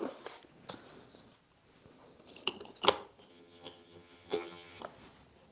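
Scattered clicks and knocks from handling a motorised pan-tilt head as it is fitted underslung onto the end of a camera jib arm, the sharpest knock about three seconds in.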